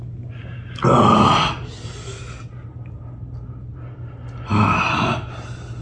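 A man blowing out two hard, breathy exhales, each under a second long and about three and a half seconds apart, as he breathes through the mouth burn from a Carolina Reaper pepper sandwich.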